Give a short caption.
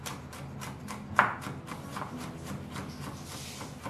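Chef's knife chopping garlic cloves on a wooden cutting board.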